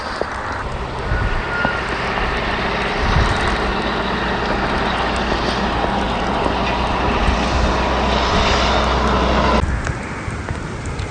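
Vehicle engine running with road noise, a steady drone that builds slowly and drops off suddenly about nine and a half seconds in.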